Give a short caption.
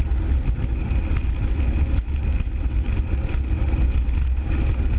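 Steady rumble of wind buffeting the microphone, with tyre noise from a bicycle rolling along a rough asphalt road.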